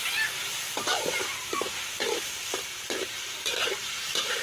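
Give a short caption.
Pork frying in a metal wok, a steady sizzle, with a metal spatula scraping and clanking against the pan in irregular runs of strokes as the meat is stirred.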